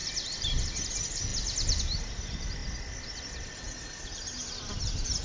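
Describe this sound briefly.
Small birds chirping, with bursts of rapid high trills, over an uneven low rumble of outdoor ambience.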